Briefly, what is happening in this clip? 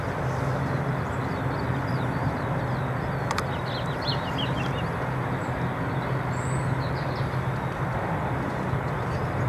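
Airbus A380's four jet engines running at low taxi power: a steady, even rumble with a low hum. Small birds chirp now and then.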